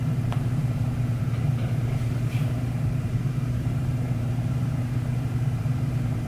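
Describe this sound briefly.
Steady low room hum, with a few faint clicks and rustles of hands twisting hair into a bun and tying it with a hair tie.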